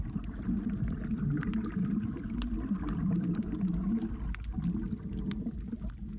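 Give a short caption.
Muffled underwater sound of sea water moving around a camera in a waterproof housing, with scattered small clicks and crackles.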